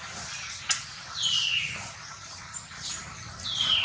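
Baby macaque crying: two high, falling cries, each about half a second long, with a couple of sharp clicks in between.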